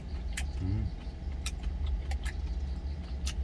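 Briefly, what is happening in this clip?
Steady low hum of a truck engine idling, heard inside the cab.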